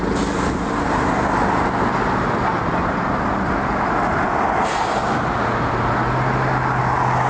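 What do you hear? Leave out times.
Steady road traffic: motor vehicles passing close by, a constant tyre hiss with a low engine hum that swells and fades as each one goes past.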